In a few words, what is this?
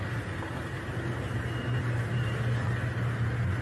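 pickup truck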